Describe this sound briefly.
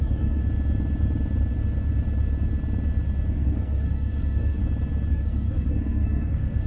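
Helicopter in steady flight: a loud, unchanging low drone with several thin, steady high-pitched whining tones above it.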